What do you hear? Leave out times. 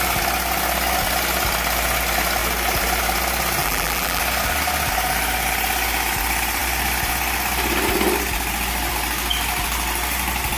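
Homemade tin-can Stirling engine running at high speed: a steady mechanical whir with a constant hum in it.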